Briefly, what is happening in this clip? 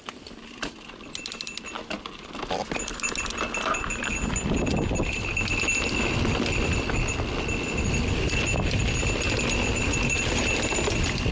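Mountain bike descending a dirt forest trail: tyres rolling over dirt and leaves and the bike rattling over bumps, with rushing wind noise on the helmet camera.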